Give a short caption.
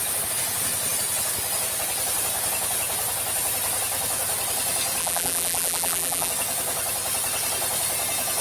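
Engine-driven band sawmill running steadily while a teak log is cut.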